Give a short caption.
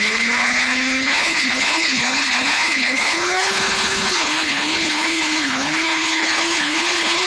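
Yamaha YZF-R1's inline-four engine held at high revs in a stationary rear-wheel burnout, the rear tyre spinning and squealing on concrete.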